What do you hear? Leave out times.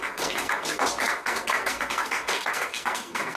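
A small audience clapping: many overlapping hand claps in a quick, uneven patter.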